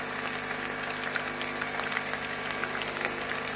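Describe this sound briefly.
Cornflour-coated chicken strips deep-frying in a kadai of hot oil: a steady bubbling sizzle full of fine crackles, over a steady low hum.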